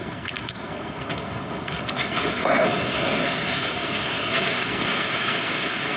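A hand lighter clicks twice, then a BP30S Glow Party firework stick catches about two and a half seconds in with a sudden loud rush and burns on with a steady hiss.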